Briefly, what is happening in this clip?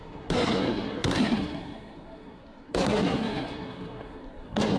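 Funke firework cakes, four 25-shot cakes chained into one 100-shot sequence, firing.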